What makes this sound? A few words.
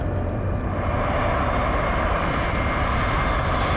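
jet engine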